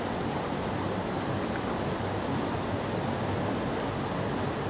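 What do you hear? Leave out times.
Creek water rushing and churning steadily as it pours over a low rock ledge in a broad white-water cascade. It is a full, even rush with no breaks.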